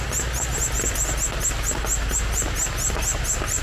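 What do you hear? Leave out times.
Forest insects trilling: a fast, even, high-pitched pulsing that runs on unchanged, over a low steady hum.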